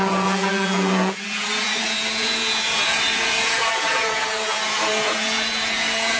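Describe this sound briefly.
Electric random orbital sander running on a wooden board, a steady motor hum with a rasping hiss of abrasive on wood.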